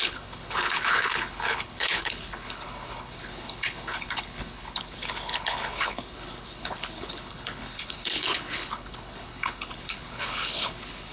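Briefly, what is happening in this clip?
Close-up eating sounds: chewing and crunching on instant noodles, kimchi and crunchy pickled yellow radish, with scattered short clicks and a few louder bites.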